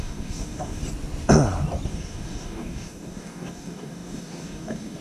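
Wind noise on the microphone with a low steady hum beneath it on a boat, and one short vocal sound from a person, sudden and falling in pitch, about a second in.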